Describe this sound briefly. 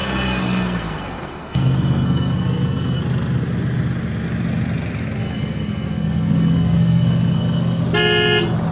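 A vehicle engine running steadily.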